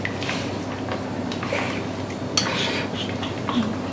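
Wooden chopsticks stirring eggs setting in dashi with chicken in a stainless steel pot: faint, soft swishing with a few light taps against the pot.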